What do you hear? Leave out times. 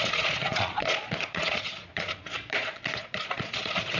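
A plastic rice paddle scraping and tapping against a plastic bowl in rapid, uneven strokes as boiled, peeled shrimp are mashed into a paste.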